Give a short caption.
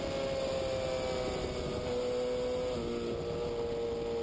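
Suzuki GSX-R1000 superbike's inline-four engine at racing revs, heard from on board.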